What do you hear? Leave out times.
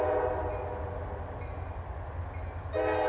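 Approaching locomotive's horn sounding a series of blasts.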